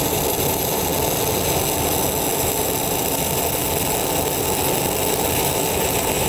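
Shielded metal arc (stick) welding: a 1/8-inch E6010 electrode burning at about 90 amps on 10-gauge steel plate, running a vertical-down weld with a steady, dense crackle.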